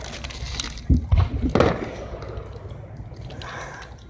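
Aerial fireworks going off: three sharp bangs in quick succession a little over a second in, the last the loudest, then a quieter stretch.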